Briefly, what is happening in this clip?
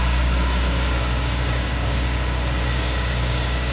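John Deere 135C excavator's diesel engine running steadily under load with a whine.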